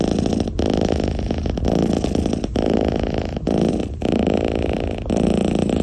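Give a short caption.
Long-haired ginger cat purring in steady rhythmic waves, one phase per breath with brief dips between, while its face is rubbed with a finger.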